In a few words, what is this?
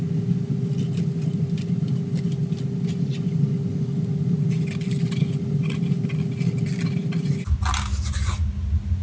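pencil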